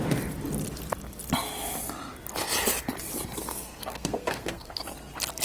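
A hand mixing gravy-soaked noodles and mutton pieces on a steel plate, making a run of short wet clicks and smacks. Eating sounds follow near the end as a mouthful is taken.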